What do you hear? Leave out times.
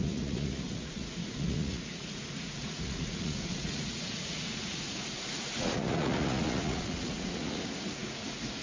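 Heavy thunderstorm rain pouring onto a pool, its concrete deck and a screen enclosure, with water sheeting off the roof edge in a steady hiss.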